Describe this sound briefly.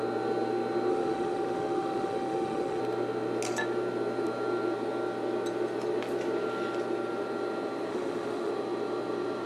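Singer 241-12 industrial sewing machine, its motor humming steadily.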